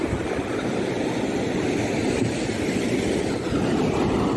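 Rough-sea surf rushing up the beach over wet sand, with heavy wind rumble on the microphone; it swells louder near the end as a wave breaks and washes in.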